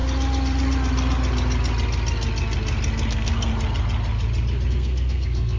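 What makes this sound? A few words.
truck engine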